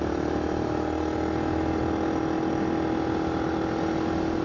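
Scooter engine pulling at steady speed through a worn, loud exhaust, a continuous drone held at one pitch. The owner says the exhaust has gone bad by itself.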